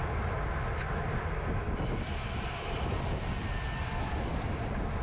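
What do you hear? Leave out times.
Steady, loud wind rush across the microphone of a camera mounted on a racing bicycle moving at race speed.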